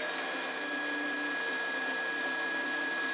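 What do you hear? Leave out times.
Metal lathe turning a large steel flywheel blank with a carbide insert: a steady machine whine with several held tones and the noise of the cut.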